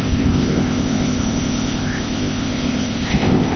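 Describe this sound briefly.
R44 subway car on the Staten Island Railway running, a steady rumble with a constant two-note electrical hum and a faint high whine.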